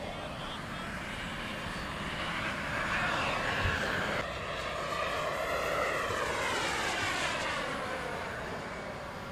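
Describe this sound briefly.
Radio-controlled model jet flying past.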